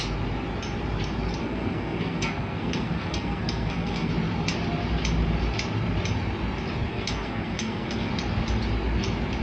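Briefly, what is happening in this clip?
Barber's scissors snipping beard and moustache hair.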